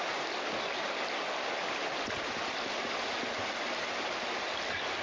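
Steady rush of fast, shallow river water running over rocks in a riffle of the Sevier River tailwater. Two brief knocks cut through it, one about midway and a louder one near the end.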